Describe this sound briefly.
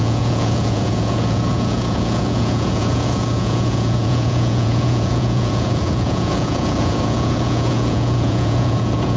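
Motorboat engine running slowly.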